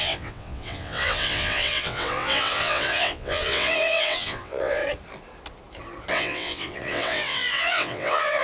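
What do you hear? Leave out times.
Several domestic pigs in a pen calling over and over, a continuous string of short, harsh cries.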